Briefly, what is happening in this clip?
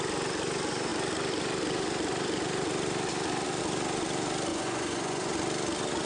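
Massey Ferguson lawn tractor's engine running loudly and steadily under load as the tractor churns through mud.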